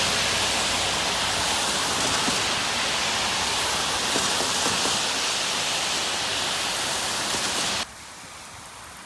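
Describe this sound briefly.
Steady rain falling.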